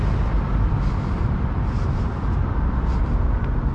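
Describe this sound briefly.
City street traffic running steadily, with a low rumble of engines and tyres.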